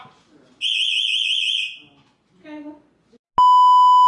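A home security alarm system sounds a fast-warbling high siren tone for about a second. Near the end a steady, loud test-pattern beep cuts in and then stops abruptly.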